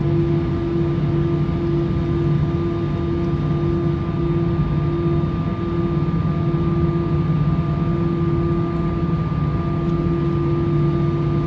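Airbus A350-900 cabin during taxi: the Rolls-Royce Trent XWB engines at low thrust, heard through the fuselage as a steady low rumble with a few held humming tones.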